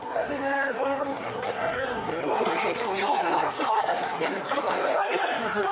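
Several voices shouting and chattering over one another, indistinct, with no single clear speaker.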